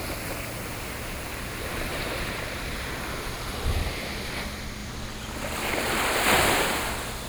鹽寮漁港, Shoufeng Township - In the small fishing port
In the small fishing port, Sound of the waves
Shoufeng Township, 花東海岸公路54號